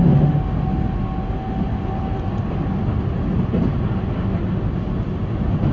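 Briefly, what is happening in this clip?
Keihan 8000 series electric train heard from inside the passenger car while running at speed: a steady rumble of wheels on rail with a few rail-joint knocks.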